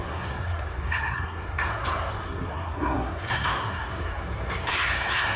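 A loaded barbell clinking and knocking against the squat rack's steel uprights and its own plates as it is walked back and racked: several short knocks, loudest near the end, over a steady low gym hum.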